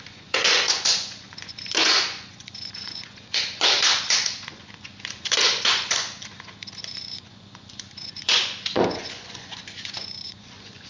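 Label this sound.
duct tape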